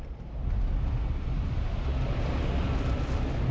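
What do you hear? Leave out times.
Suzuki Grand Vitara driving off-road, its engine and rumble over the ground mixed with wind buffeting the microphone.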